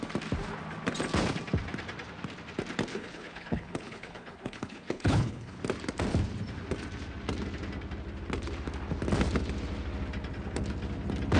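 Battle gunfire from several guns: irregular single shots mixed with rapid automatic fire. A handful of louder shots ring out with echo, about half a second in, near the middle and near the end.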